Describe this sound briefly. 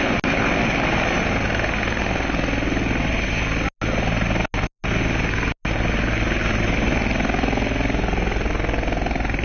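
Helicopter coming in to land and settling on the pad.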